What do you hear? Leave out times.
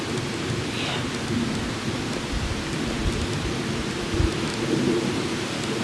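Steady outdoor ambience among trees, an even hiss with a few brief low rumbles of wind on the microphone.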